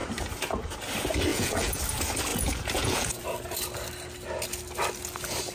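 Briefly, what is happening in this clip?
Several Rottweilers making short, irregular eager noises at a gate as they wait for a bowl of raw chicken.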